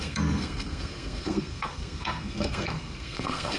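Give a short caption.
Metal hand tools clinking and knocking against metal parts, scattered irregularly.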